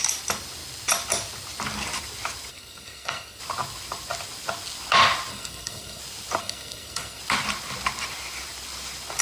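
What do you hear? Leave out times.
Hand tools and RedMax stick-edger parts handled on a wooden workbench during disassembly: irregular clatters, clicks and knocks of metal and plastic.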